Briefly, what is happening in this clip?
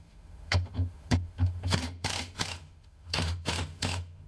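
Irregular clicks, taps and light knocks as a black panel is handled, set against the boat's fibreglass cabin wall and pressed into place by hand, coming in several quick clusters.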